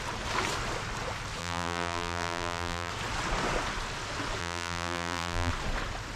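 Sea waves washing on the shore, a steady rushing noise, with wind rumbling on the microphone.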